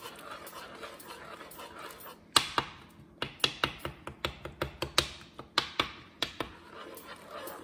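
Metal spoon stirring raspberries and sugar in a small saucepan, clinking and scraping against the pan. Soft scraping at first, then a quick run of sharp clicks, the first and loudest a little under two and a half seconds in, lasting about four seconds.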